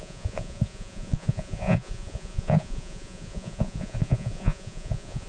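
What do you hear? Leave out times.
Muffled underwater sound of an aquarium tank as picked up by a submerged camera: a steady low hum with irregular sharp clicks and knocks.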